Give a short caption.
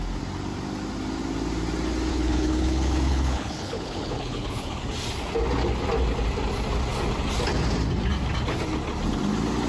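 Mack MR front-loader garbage truck's diesel engine revving hard in three surges.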